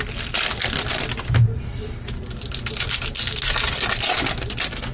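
A foil trading-card pack wrapper torn open and crinkled by hand: an irregular run of crackling rustles, loudest in a few sharp crackles in the second half.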